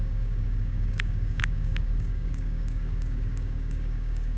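A steady low rumble with a few short clicks between one and two seconds in.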